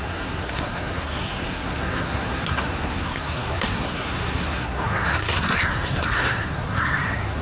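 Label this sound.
crow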